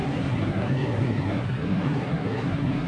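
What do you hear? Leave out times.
Steady engine and road noise inside the cabin of a Nissan GT-R cruising at steady speed, a low, even drone with no revving or gear changes.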